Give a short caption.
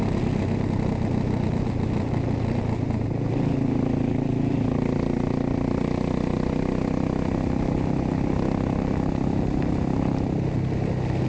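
2006 Suzuki S40 Boulevard's 650cc air-cooled single-cylinder engine and exhaust running steadily at cruising speed on the road.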